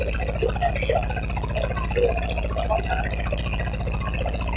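Boat engine running at a steady low drone, with voices talking over it.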